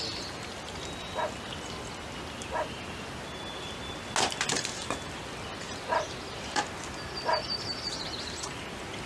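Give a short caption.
An axe chopping firewood on a wooden chopping block: sharp wooden knocks.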